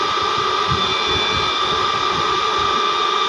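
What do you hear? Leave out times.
Harrison M250 lathe running steadily under power, a constant high-pitched whine over an even mechanical noise.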